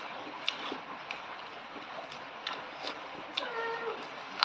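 Close-up mouth sounds of someone eating pork and rice with the fingers: irregular wet lip smacks and chewing clicks, about eight in all. A short high-pitched call is heard about three and a half seconds in.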